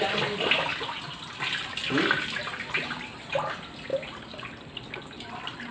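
Water splashing and sloshing as a crowd of live catfish squirm in a plastic basin, in irregular bursts that are busiest in the first second or so and then thin out.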